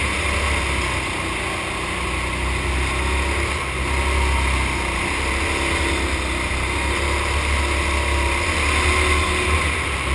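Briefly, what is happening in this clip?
Go-kart engines running hard around an indoor track, their pitch rising and falling as the karts accelerate out of corners and slow into them, with a steady rushing noise over them.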